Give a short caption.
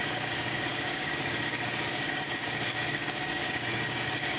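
A ratchet clicking rapidly as it runs down the nut on a valve-spring compressor plate.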